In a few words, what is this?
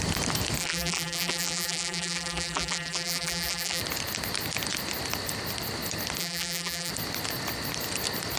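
wood fire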